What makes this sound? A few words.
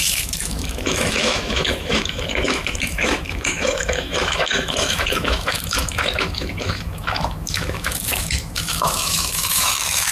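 chewing food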